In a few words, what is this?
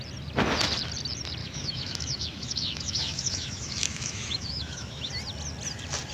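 birds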